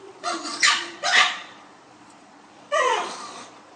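Baby macaques crying: several short high-pitched calls, each falling in pitch, with the loudest about a second in.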